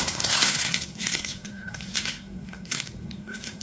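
Crinkling of paper and plastic takeaway food packaging being handled, loudest in the first second, then scattered crackles and clicks.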